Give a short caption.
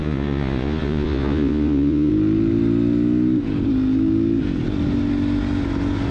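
Crossfire Cross X 250 SE dirt bike's engine running on the road, its revs climbing and dropping several times as it accelerates and changes gear, over steady wind noise on the handlebar-mounted camera.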